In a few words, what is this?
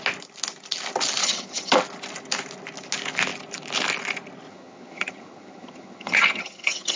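tissue paper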